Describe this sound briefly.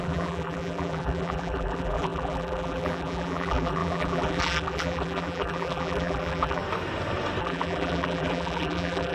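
Model railway locomotives running round the layout: a steady whirr and rattle of small motors and wheels on the track.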